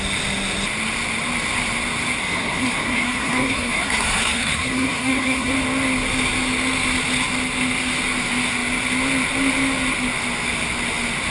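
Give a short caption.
Yamaha FX HO WaveRunner's four-stroke engine running at cruising speed under a steady rush of wind and water spray.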